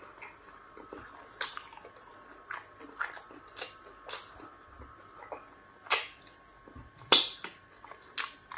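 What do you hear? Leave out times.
Close-up mouth sounds of eating by hand: irregular wet smacking and clicking of lips and tongue while chewing meat from an okra stew.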